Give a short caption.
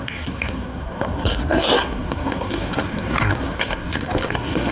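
Close-up eating sounds of small khinkali dumplings in cream sauce being bitten and chewed, with many small wet mouth clicks.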